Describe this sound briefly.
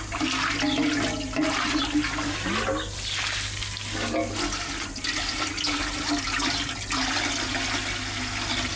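Water from a garden hose pouring steadily into a large aluminium pot, splashing into the water already standing in it as the pot fills.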